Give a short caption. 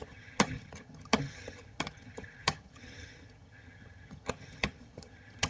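Fingers and nails picking at the edge of a small cardboard retail box, making scattered small clicks and scratches.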